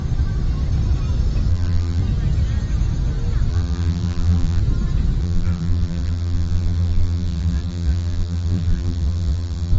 Jiande Park, Bade Dist. - New town park
New town park, Traffic sound, Child, birds sound